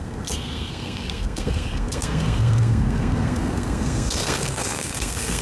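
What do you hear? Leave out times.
A taped bundle of wooden matches flaring up.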